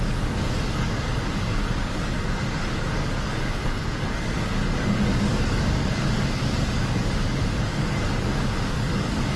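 Steady flight-deck noise of a Gulfstream G650 in flight on approach: an even, loud, low-pitched noise that does not change.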